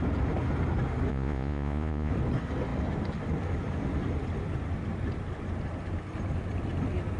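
Train running steadily along the track, a continuous low rumble heard from an open cab-car window, with wind buffeting the microphone.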